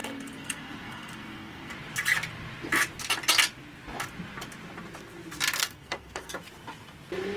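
Small metal parts clinking and rattling against a brushed aluminium radiator cooling panel while it is fitted: a few sharp, bright clinks in short clusters through the middle.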